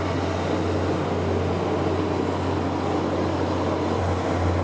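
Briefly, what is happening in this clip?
Mobile launch platform carrying an Atlas V rocket rolling slowly on its rail bogies.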